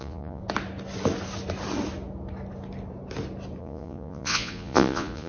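Stanley knife cutting the tape and cardboard of a box: short scratchy slicing strokes with a few light clicks.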